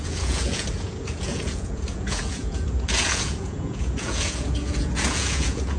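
A rake scraping across grass and dirt in repeated strokes, about one a second, raking up dry leaves.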